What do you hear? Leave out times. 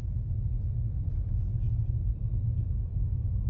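Low, steady road and engine rumble inside a car's cabin as it creeps along a snow-covered highway.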